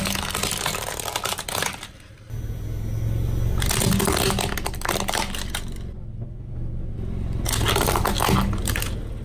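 Hard plastic toys cracking and crunching under a car tyre rolling over them, in three separate bouts of crackling, with a low rumble from the car underneath.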